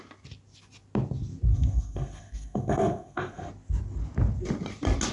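Small plastic balls being rummaged and tossed in a plastic basin: a string of irregular knocks and dull thumps, the loudest about two and a half seconds in.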